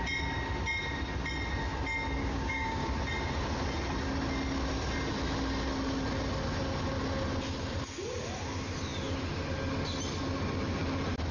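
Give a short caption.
Amtrak GE Genesis P42DC diesel locomotives approaching and passing, their engine rumble growing steadily louder.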